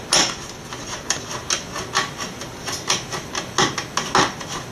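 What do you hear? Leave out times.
A screwdriver backing out the four screws that hold down the CPU heatsink of a Dell Inspiron 2320 all-in-one, with a string of sharp, irregular clicks as the screws reach the top of their threads and come free.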